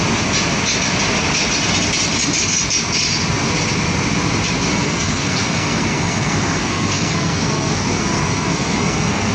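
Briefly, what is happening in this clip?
Sankon automatic fabric spreading machine running, giving a steady mechanical rumble and whir.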